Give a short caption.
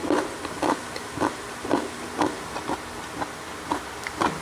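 Close-miked eating sounds: crisp bites and steady chewing of rice, fried catfish and raw vegetables.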